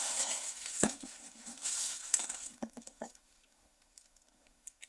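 Bubble wrap crinkling and rustling as toy swords are pulled out of it by hand. There is a sharp click about a second in and a few lighter clicks about three seconds in, and the handling grows quieter after that.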